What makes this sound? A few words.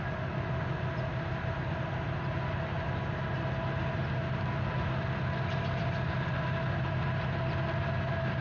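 freight train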